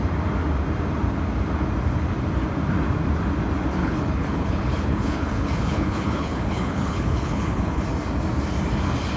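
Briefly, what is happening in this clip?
Inside a Hong Kong MTR Island Line M-Train (Metro-Cammell EMU) car running through a tunnel: a steady, loud rumble of wheels on rail and the train's running gear.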